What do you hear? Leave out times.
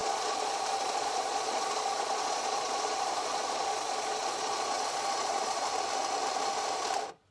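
Rancilio electric burr coffee grinder grinding beans: a click.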